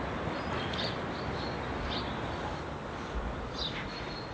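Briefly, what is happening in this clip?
Otters splashing and swimming in shallow lake water among floating twigs, over a steady wash of water.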